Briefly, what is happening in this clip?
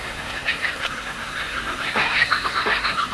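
Forest ambience: a dense, unbroken chorus of wild animal calls with fast pulsing.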